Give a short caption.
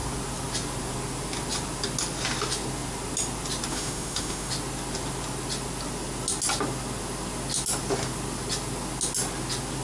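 Computer mouse buttons clicking at irregular intervals, several clicks in close pairs, as points of a spline curve are placed one by one in CAD software.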